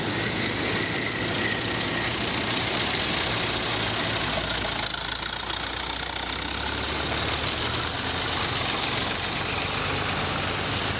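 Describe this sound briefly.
Vintage tractors driving past one after another, their engines running steadily with a low, even drone that changes as each machine comes close and goes by.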